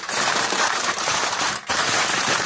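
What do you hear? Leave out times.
Aluminium foil crinkling and crackling without pause as it is laid over a roasting tray and pressed down around the rim by hand, full of sharp crackles.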